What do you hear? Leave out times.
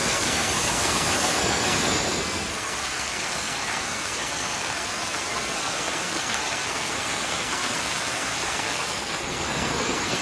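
Rain-swollen hillside stream rushing as a muddy torrent over rocks, a steady noise of water, with heavy rain falling.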